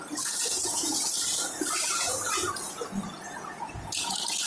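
Rustling and crinkling of folded saris and clothing being handled, in two spells, the second starting near the end.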